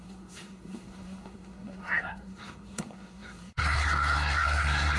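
A cat gives one short meow rising in pitch about two seconds in, over quiet room tone with a faint hum. Near the end a flock of snow geese starts honking over wind noise on the microphone.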